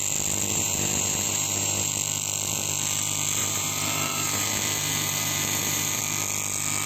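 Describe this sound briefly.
AC TIG welding arc on porous, contaminated cast aluminium-silicon alloy, giving a steady buzz over a hiss. The welder is set to a sine wave at 50 Hz, and that frequency sets the pitch of the buzz.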